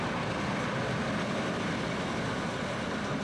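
Debris from a partly demolished concrete arena coming down while dust billows: a loud, continuous rumble with no single crash standing out.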